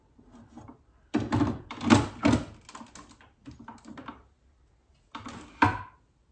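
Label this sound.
water tap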